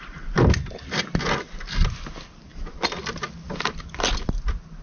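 Irregular clicks, knocks and rustles of hands handling a small smallmouth bass and fishing tackle while the hook is taken out, close to the microphone. The loudest knock comes about half a second in.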